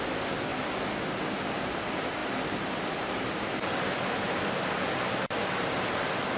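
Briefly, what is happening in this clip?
Steady din of a fish-processing line: machinery running and water spraying and flowing, with a thin steady high whine.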